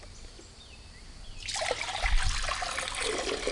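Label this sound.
pouring water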